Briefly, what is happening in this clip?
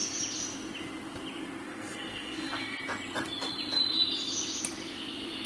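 Small birds chirping and singing, many short calls overlapping.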